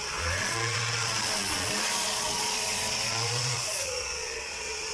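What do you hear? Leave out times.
Petrol chainsaw running at some distance, its engine speed rising and falling over and over as it cuts through wooden pallet crates.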